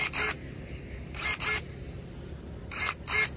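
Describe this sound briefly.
Electric pruning shears snapping shut again and again as they cut thin green branches.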